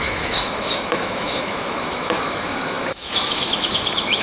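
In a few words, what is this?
water trickle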